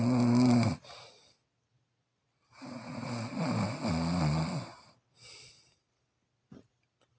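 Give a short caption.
A man snoring.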